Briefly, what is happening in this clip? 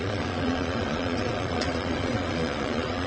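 A steady kitchen hum with a few faint tones under sauce boiling in a steel wok on a gas hob, with a few light clicks of a metal ladle stirring in cornstarch slurry to thicken it.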